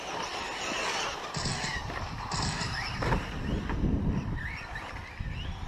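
Radio-controlled 4wd short course trucks racing on a dirt track. Their electric motors whine, rising and falling in pitch as they speed up and brake, over a steady rushing noise.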